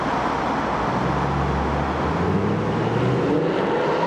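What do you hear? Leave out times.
Mercedes C63 AMG's 6.2-litre V8 revved repeatedly in a tunnel.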